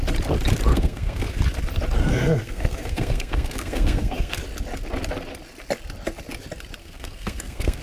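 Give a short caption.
Mountain bike descending a rough dirt and rock trail: tyres crunching over stones and the bike rattling, with heavy wind rumble on the microphone.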